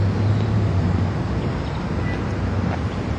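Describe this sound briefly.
Outdoor road-traffic ambience.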